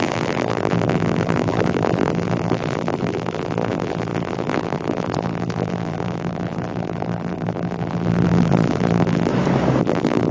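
Truck engine running at a steady low drone while driving on a snowy logging road, with tyre and wind noise. The engine note rises briefly about eight seconds in.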